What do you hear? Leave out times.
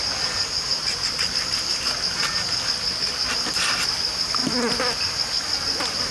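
Steady high-pitched drone of insects in the surrounding woods, unbroken throughout.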